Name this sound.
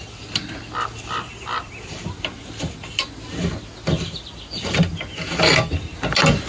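chainsaw mill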